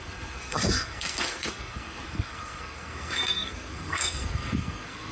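Stainless steel flanges, bolts and nuts clinking and knocking against each other and the tile floor as they are handled, with a handful of sharp metallic knocks, the loudest about half a second in and another a little past the middle.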